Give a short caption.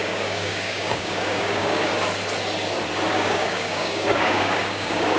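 Numatic Henry Turbo (HVT160) vacuum cleaner running on carpet. Its motor drones steadily with a thin high whistle, and the airflow swells and dips as the floor tool is pushed back and forth.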